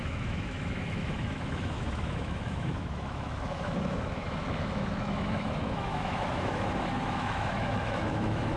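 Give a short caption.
Golf cart driving over a grassy field track: a steady low motor hum under the rough rumble of the ride.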